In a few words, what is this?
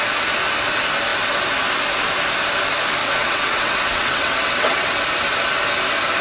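hiss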